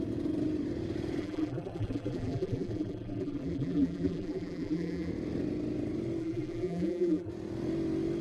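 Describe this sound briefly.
Single-cylinder two-stroke engine of a 2006 KTM 200 XC-W dirt bike running under way at a fairly steady pitch.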